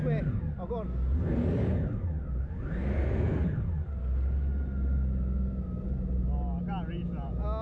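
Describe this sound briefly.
Engine of a small car-shaped speedboat running fast across the sea.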